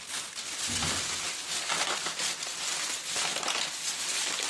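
Thin plastic carrier bag crinkling and rustling as hands rummage inside it, with a soft thump about a second in.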